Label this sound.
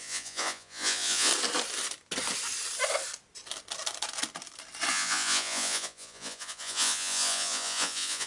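knife cutting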